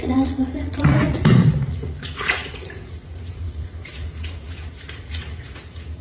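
Shallow water in a plastic basin splashing and squishing softly and irregularly as a baby monkey is lathered and scrubbed by hand. A brief voice comes near the start, and a sharp knock about a second in.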